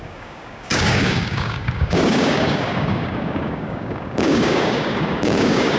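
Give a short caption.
Italian aerial firework shells bursting overhead: four loud booms.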